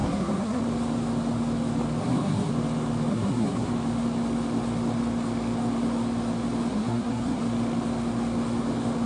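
Steady mechanical hum with one constant tone and a soft even rushing underneath, unchanging throughout.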